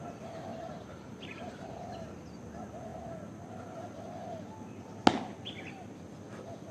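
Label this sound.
martial arts strike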